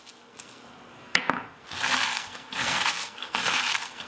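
Hands squeezing and massaging shredded raw cabbage with salt in a mixing bowl: crisp, crackly crunching in repeated bursts, working the salt in to draw out the brine. A single sharp click comes a little over a second in, just before the crunching starts.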